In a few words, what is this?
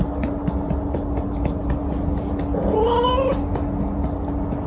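cat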